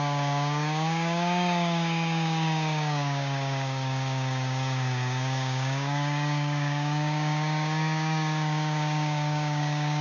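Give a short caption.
Two-stroke chainsaw on an Alaskan mill running under load as it rips along a log, its engine pitch rising and dipping a few times as the cut bogs and frees, over the steady hiss of the chain in the wood.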